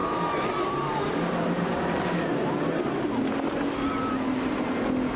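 Twin Mercury 225 hp outboard motors running at speed, a steady drone that shifts in pitch partway through, over the rush of wake and spray.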